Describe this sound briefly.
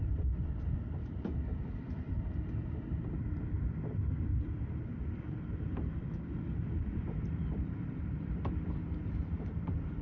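Boat engine running steadily with a low hum, and wind rumbling on the microphone.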